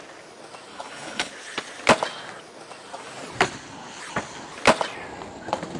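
Skateboards on concrete: wheels rolling, with a string of sharp clacks as boards are popped and landed, the loudest about two seconds and five seconds in.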